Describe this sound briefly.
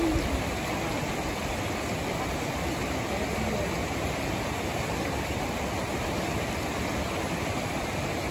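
Shallow mountain river, the Yokoyu, running over rocks with a steady rushing hiss of water.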